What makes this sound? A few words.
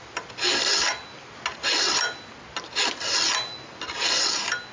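hand file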